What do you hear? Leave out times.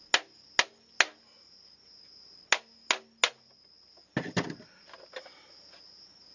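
Steel parts being handled and fitted together at a workbench: scattered clinks and rattles.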